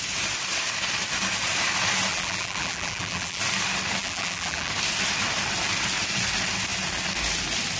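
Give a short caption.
Dosa batter sizzling on a hot cast-iron tawa while a ladle spreads it round the pan. The sizzle starts suddenly and slowly dies down as the batter sets.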